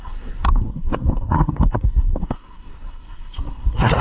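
Water splashing and sloshing as a diver wades into shallow, muddy river water, with irregular knocks and splashes. About four seconds in, a loud rush of bubbling and gurgling sets in as he goes under.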